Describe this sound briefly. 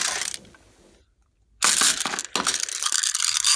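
Plastic slime containers being handled and opened by hand.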